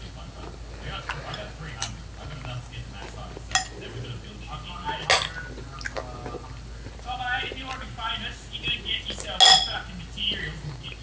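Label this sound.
speech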